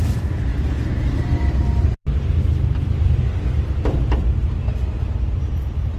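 Steady low rumble of street traffic, with the sound dropping out for an instant about one and a half seconds in. About three and a half seconds in, two sharp chops of a cleaver on a thick wooden chopping board.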